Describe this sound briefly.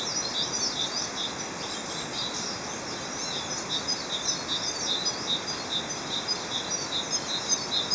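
Eurasian siskins twittering at a seed feeder: a dense run of rapid, high chirps over a steady background hiss.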